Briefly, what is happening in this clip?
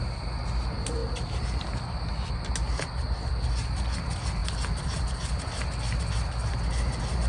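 Insects chirring in a steady high-pitched drone, with a few faint clicks of metal parts being handled as a small engine cover is fitted back on.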